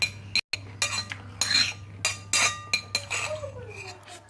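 Metal spoon clinking and scraping against a ceramic dinner plate while eating: a string of sharp clinks, each with a short ring.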